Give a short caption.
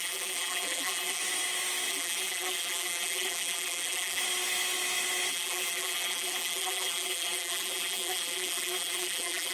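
Electric hand mixer running steadily, its beaters whipping a bowl of whipping-powder cream.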